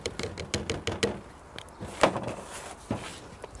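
Cane sugar tipped from a plastic lid into a glass jug of horchata, giving a quick run of light ticks and taps. This is followed by a couple of separate knocks of the lid or utensils against the jug or table.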